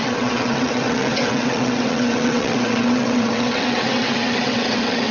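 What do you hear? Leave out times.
Wood lathe running while a turning chisel cuts a wooden spindle: a steady hum under the hiss of the cut.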